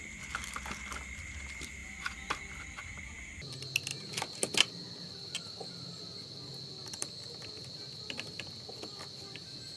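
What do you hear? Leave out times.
Scattered clicks and taps of hard plastic RC truck chassis and gearbox parts and small screws being handled while it is taken apart.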